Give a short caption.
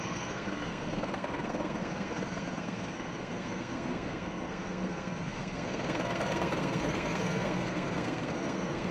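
Heavy-lift crane helicopter's rotor and turbine engines running steadily overhead while it carries a slung load.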